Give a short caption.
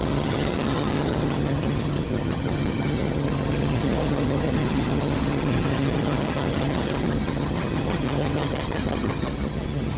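BNSF freight train rolling past at close range: a steady, loud rumble of railcars with wheel clicks over the rail joints.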